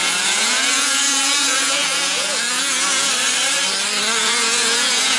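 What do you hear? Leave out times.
Several 1/5-scale RC trucks' small two-stroke gas engines racing together, each revving up and falling off at its own pitch, overlapping in a constant buzzing drone.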